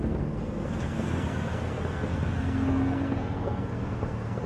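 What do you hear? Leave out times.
Fireworks crackling and popping continuously.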